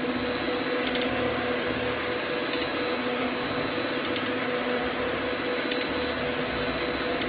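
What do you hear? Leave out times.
3D printer's stepper motors whining steadily as the machine moves.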